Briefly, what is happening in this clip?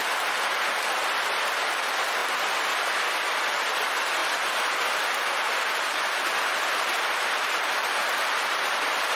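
Steady rain falling, an even hiss with no single drops standing out and no thunder.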